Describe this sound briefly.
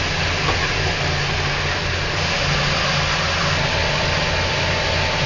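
Steady whir of a broiler barn's ventilation fans with a low electrical hum underneath.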